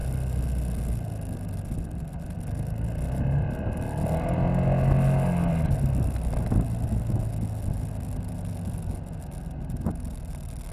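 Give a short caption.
Citycom scooter's engine running underway, heard from the pillion seat, with a steady low hum.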